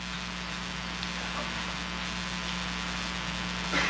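Steady low electrical mains hum with faint room noise from the microphone feed, and no speech.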